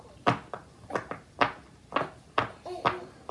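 Silicone pop-it fidget toy being pressed bubble by bubble from its "bad side", one sharp pop after another, about nine pops at roughly two a second.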